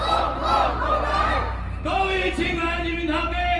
Protest rally, Shouting slogans, Binaural recordings, Sony PCM D50 + Soundman OKM II
中正區 (Zhongzheng), 台北市 (Taipei City), 中華民國, 15 October 2013, ~10:00